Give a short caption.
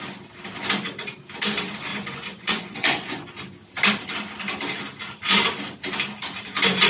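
Pliers clicking and snipping at the wiring of an overhead fluorescent light fixture as its ballast is being taken out: about eight sharp, irregularly spaced clicks with faint rustling between them.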